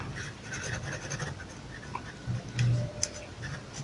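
Pen scratching on notebook paper as a word is written out by hand, faint, with a brief low hum about three seconds in.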